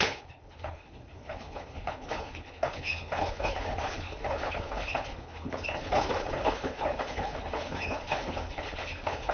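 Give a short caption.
Honey extractor spinning frames: a steady mechanical rumble with constant rattling and clatter.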